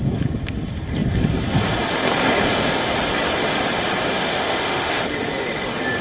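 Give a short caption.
Outdoor field ambience.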